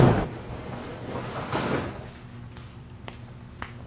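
Plastic kayak hull set down on wooden boards on a concrete floor: a heavy thump at the start, then softer scraping as it shifts about a second and a half later, and a few light taps near the end.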